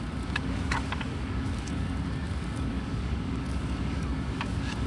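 Steady low outdoor rumble, with a few light clicks and rustles as a picture book's pages are turned and handled.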